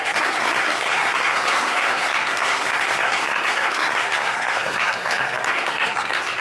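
Audience applauding, many hands clapping, breaking out all at once.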